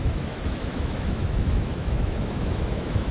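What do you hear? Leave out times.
Strong wind buffeting the microphone over rough, breaking sea waves, rising and easing with the gusts.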